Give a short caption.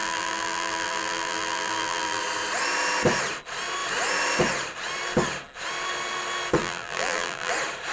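Xenon CDD 505 cordless drill driver driving a long screw into hard wood without a pilot hole.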